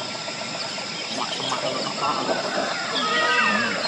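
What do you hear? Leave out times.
Outdoor rural ambience: scattered bird chirps and calls over a faint steady high whine.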